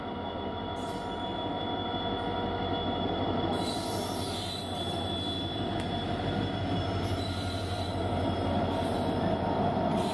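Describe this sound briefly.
WDG4 (EMD GT46MAC) diesel locomotive humming as it passes slowly at the head of a freight train of covered wagons, growing steadily louder as it draws level. Over the wheel rumble runs a thin, steady high squeal from the wheels on the rails.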